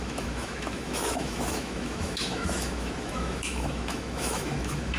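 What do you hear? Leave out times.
Close-miked eating.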